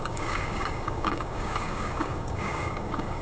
Sound effects > Human sounds and actions
A PEZ candy dispenser dispensing PEZ candy and eating PEZ candy.